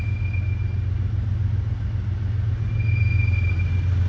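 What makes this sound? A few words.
diesel locomotive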